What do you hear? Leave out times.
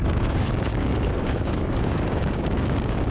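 Wind buffeting the microphone while riding a Can-Am Ryker 900 at a steady cruising speed. Under the wind, the three-cylinder engine drones at an unchanging pitch.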